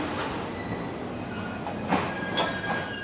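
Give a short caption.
Blue 24-series sleeper coaches rolling slowly into a station.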